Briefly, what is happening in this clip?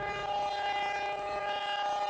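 Locomotive air horn on a snowplow train sounding one long, steady blast of several tones at once.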